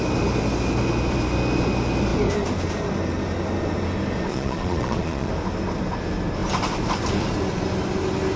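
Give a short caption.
Engine and drivetrain of a 1996 Nova Bus RTS transit bus heard from inside the cabin while it drives.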